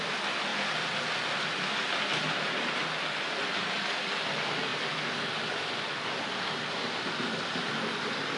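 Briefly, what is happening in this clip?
Hornby 00-gauge model train, an L.M.S. Class 5 locomotive pulling maroon coaches on silver seal metal wheels, running on System 6 track.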